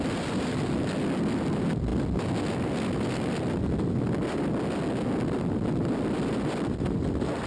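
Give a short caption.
Freefall wind buffeting a skydiver's helmet-camera microphone: a loud, heavy rushing.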